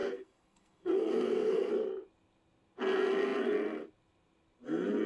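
Made-up Bramatherium call, mixed from camel, moose and bull recordings: three low animal calls about a second long each, with short gaps between them. A longer fourth call begins near the end, opening with a rise in pitch.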